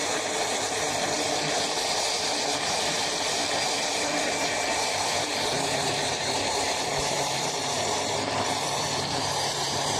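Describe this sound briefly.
An electric blender's motor runs steadily at full speed, its blades churning beaten eggs, oil and icing sugar into a frothy liquid batter.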